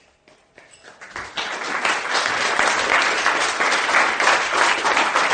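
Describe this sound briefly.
A small audience breaking into applause at the close of a performance.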